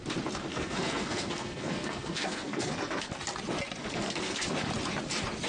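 Furniture and objects on a desk rattling and clattering under violent earthquake shaking: a dense, continuous run of knocks and bangs.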